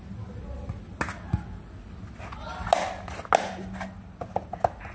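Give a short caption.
Small plastic toy wardrobe being handled and its hinged doors shut.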